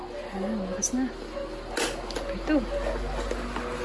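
Electric fan motor running on test after its failed starting capacitor was replaced with a new 2 µF one: a steady low hum that grows stronger in the second half. A single sharp click about halfway through is the loudest sound, with voices talking in the background.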